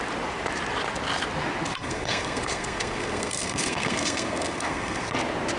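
A basketball being dribbled on an asphalt court: sharp, irregularly spaced bounces, about eight of them, the loudest about one and a half seconds in.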